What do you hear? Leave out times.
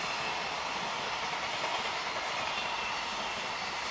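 Freight container train rolling past: the wheels of its Koki 104 container flatcars clatter over the rail joints in a steady rumble, with a faint high ringing from the wheels.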